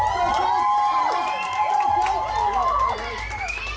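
A group of children cheering and yelling together in long, high-pitched shouts, easing off a little near the end, over a steady low rumble.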